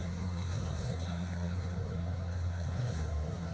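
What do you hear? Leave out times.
Carlton SP7015TRX tracked stump grinder running steadily at working speed, its cutter wheel grinding into a stump.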